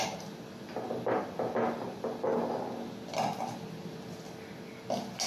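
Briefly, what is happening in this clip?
Lumps of desi jaggery dropped one at a time into a small terracotta pot, giving a series of irregular knocks and clinks, about a dozen in all, over a faint steady hum.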